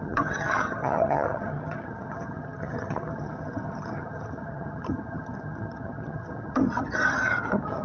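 A fork clicking and scraping against a plate while someone eats, with scattered single clicks and two short clusters of louder noises, one just after the start and one near the end.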